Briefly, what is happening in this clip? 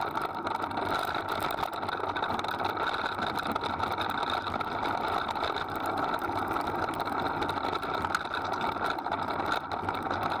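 Steady wind buffeting on the microphone, together with the rolling rumble of a dog-pulled rig travelling fast over a leaf-covered dirt trail.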